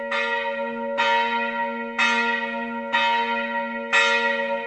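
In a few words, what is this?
church bell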